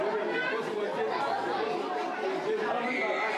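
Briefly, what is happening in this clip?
Several people praying aloud at the same time, their voices overlapping in a continuous murmur of speech.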